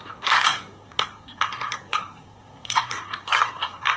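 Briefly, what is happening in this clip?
Small hard-plastic parts of a clear-plastic toy train clicking, knocking and rattling as they are handled and pulled apart, in irregular bursts with brief pauses.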